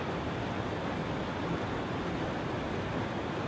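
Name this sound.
rushing water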